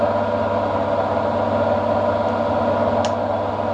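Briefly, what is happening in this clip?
Bench mill-drill running with a steady motor and gear hum.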